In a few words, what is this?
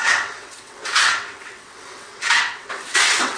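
scraping tool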